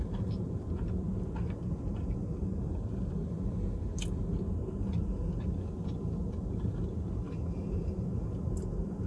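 A person chewing a mouthful of sushi burrito, with small wet mouth clicks here and there and one sharper click about four seconds in, over a steady low hum.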